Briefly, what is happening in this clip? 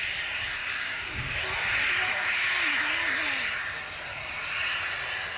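Embraer Phenom 300E business jet's twin turbofan engines whining and hissing as it taxis past.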